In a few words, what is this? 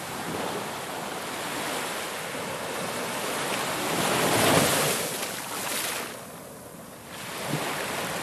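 ocean waves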